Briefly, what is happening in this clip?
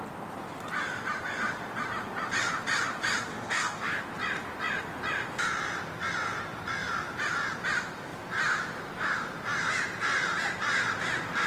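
Several American crows cawing in repeated series of harsh calls, often overlapping.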